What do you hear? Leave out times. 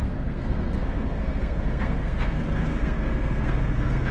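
Diesel train running past.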